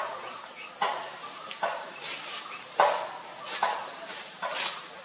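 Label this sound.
footsteps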